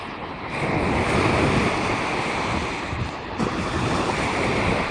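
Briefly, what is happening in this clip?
Small Baltic Sea waves breaking and washing up a sandy shore.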